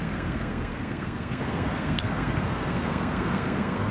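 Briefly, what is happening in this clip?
Sports car engines in city street traffic, heard across several short clips.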